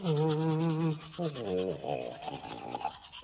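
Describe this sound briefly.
Toothbrush scrubbing teeth in quick, even strokes, under a wavering hum from a voice.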